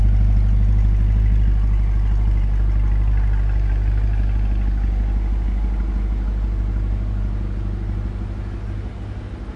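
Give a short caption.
2022 Chevrolet Corvette's 6.2-litre LT2 V8 idling steadily, with no revs.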